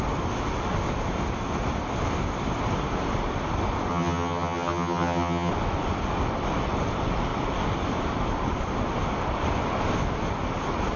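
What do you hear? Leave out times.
Steady rush of wind and road noise from a vehicle driving at about 67 km/h on a paved highway, heaviest in a deep rumble, as picked up by a vehicle-mounted camera's microphone.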